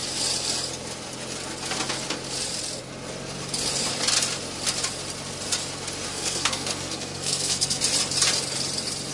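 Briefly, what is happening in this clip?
Tractor engine running steadily while its PTO-driven flail mulcher shreds birch saplings and brush, with crackling and rattling as wood is hit and thrown against the housing, louder in spells.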